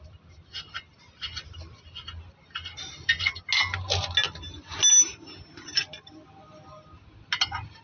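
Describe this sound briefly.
Ratcheting wrench clicking in a steady run of sharp ticks as it undoes the bolts of a car's clutch pressure plate.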